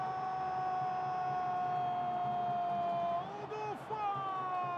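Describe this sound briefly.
A sports commentator's drawn-out goal cry.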